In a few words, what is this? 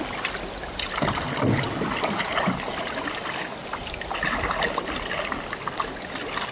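canoe paddle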